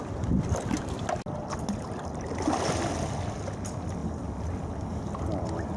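Wind on the microphone and sea water lapping, with a sharp click just under one and a half seconds in and a brief rush of noise about two and a half seconds in.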